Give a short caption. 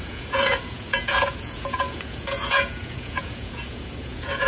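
Diced peppers and onions sizzling in a hot cast iron skillet, stirred with a metal spatula that scrapes and taps against the pan in several short, irregular strokes.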